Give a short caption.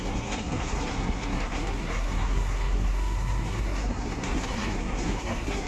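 Ashok Leyland Comet 1611 truck's diesel engine running under way, heard from inside the cab as a loud, steady low rumble.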